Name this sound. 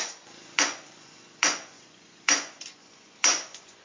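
hammer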